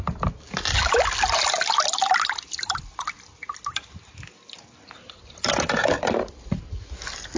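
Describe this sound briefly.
Water sloshing and splashing in a shallow plastic tub as a hand moves through it and lifts out toy cars, in irregular bursts with short pauses between.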